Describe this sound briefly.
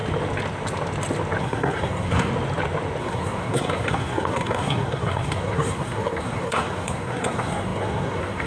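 Coconut-milk chicken curry simmering in a stainless steel pot, bubbling steadily, while a ladle stirs it slowly to keep the coconut milk from splitting, with scattered small clicks and knocks of the ladle against the pot.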